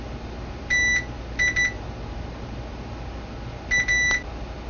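Multimeter in continuity mode giving four short high beeps as its probes bridge 0-ohm surface-mount resistors one by one. Each beep shows that a resistor conducts, as a good one should.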